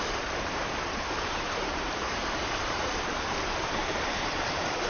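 Shallow river running over rocks, a steady, even rush of water.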